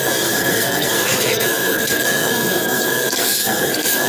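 Steady low hum of a car cabin with the engine running at low speed, under a faint, steady high whine. A short hiss comes about three and a half seconds in.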